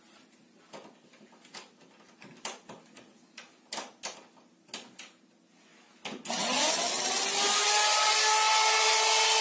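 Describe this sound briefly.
Electric hand mixer whipping egg whites toward a stiff foam in a stainless steel pot. A few light taps and knocks come first.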